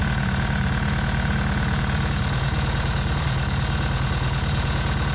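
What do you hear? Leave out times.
1970 Triumph T120R Bonneville's 650 cc parallel-twin engine idling steadily for an ignition timing check.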